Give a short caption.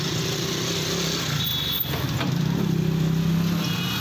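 Street traffic with an engine running steadily close by.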